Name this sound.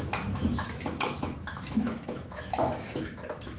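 dog drinking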